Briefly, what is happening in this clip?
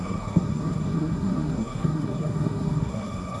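Printrbot Simple 3D printer's stepper motors whining as the printhead and bed move while printing.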